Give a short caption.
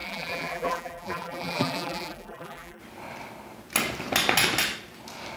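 Dog moving about on a hardwood floor: claws clicking and scrabbling, and collar tags jingling.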